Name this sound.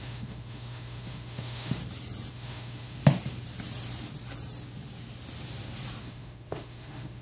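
rubbing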